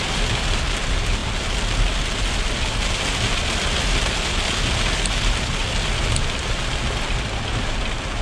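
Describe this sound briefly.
Heavy rain hitting a moving car, heard from inside the cabin, mixed with tyre noise on the wet road and a steady low rumble.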